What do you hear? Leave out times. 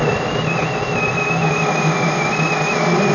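DeKTON cordless drill turning a core bit through a masonry wall: a steady grinding whine with a high tone that wavers.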